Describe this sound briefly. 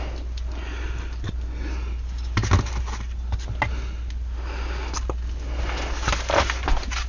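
Wooden blocks and scraps being handled and wedged under a PVC pipe: scattered knocks and scrapes with rustling of cardboard and plastic.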